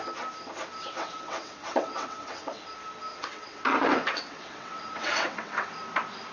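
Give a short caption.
Hand screwdriver turning screws into a metal latch plate on a wooden table underside: a run of small irregular clicks and squeaks.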